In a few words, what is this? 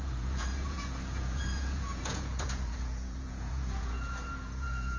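heavy machinery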